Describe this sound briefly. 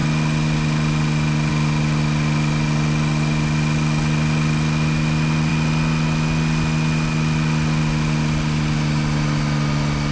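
Yamaha Tracer 9 GT+'s 890 cc inline three-cylinder engine running at a light, steady cruise, heard from on the motorcycle.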